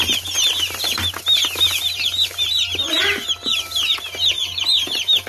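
A box full of day-old broiler chicks peeping nonstop: a dense chorus of short, high cheeps, each falling in pitch, overlapping one another.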